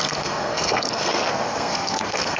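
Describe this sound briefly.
Kayak paddle strokes in calm river water: the blade dipping and pulling, with drips and small irregular splashes.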